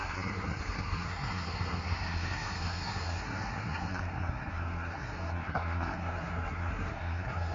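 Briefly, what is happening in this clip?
Steady low engine drone of a moving vehicle, with road noise and wind buffeting the microphone.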